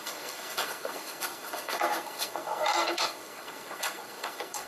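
Scattered light clicks and knocks of hands working the band saw faceting jig's aluminium angle plate and knobs, the loudest a cluster about two to three seconds in.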